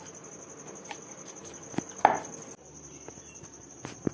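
Crickets trilling steadily in a high, evenly pulsed tone, with a few short knocks; the loudest knock comes about two seconds in.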